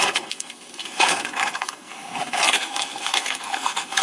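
Paper wrapper around a lettuce-wrapped burger being handled: several short bursts of crisp crinkling and crunching.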